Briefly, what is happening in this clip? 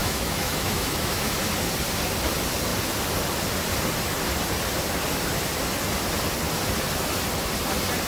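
Large waterfall in heavy flow: a loud, steady rush of water crashing down into its plunge pool.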